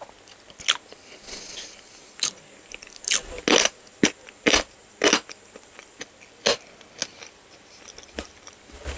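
Close-miked mouth sounds of a person eating: chewing with a run of sharp, wet lip smacks, densest about three and a half to six and a half seconds in. Near the end a short sip of water from a glass.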